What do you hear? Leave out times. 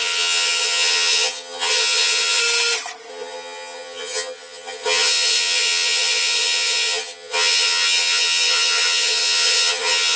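Electric pressure washer running, a steady motor whine with the hiss of the water jet. It stops and restarts several times.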